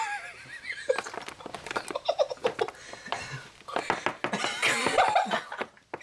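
Several people laughing and giggling, in short repeated bursts, loudest about four to five seconds in.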